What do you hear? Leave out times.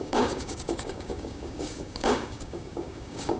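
A coin scraped repeatedly across the back of a Huawei Nova 3i phone: dry, rapid scratching.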